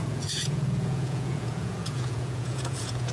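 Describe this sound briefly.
Light handling of a cardboard photo frame and a plastic film photo card.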